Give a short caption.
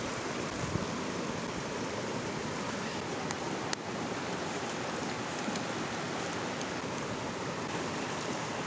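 A stream rushing steadily over rocks.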